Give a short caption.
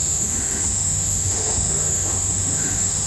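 A steady high-pitched chorus of insects, crickets or katydids, droning without a break over a faint low rumble.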